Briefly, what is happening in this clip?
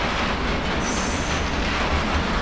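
Train running through on the rails with steady wheel-on-rail noise.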